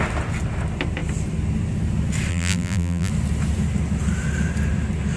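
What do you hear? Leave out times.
Steady low mechanical drone, with a few light clicks as the cooler's drain plug is unscrewed by hand.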